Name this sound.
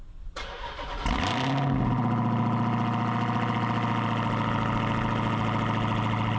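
car engine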